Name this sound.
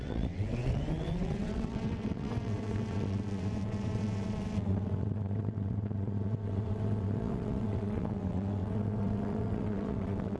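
drone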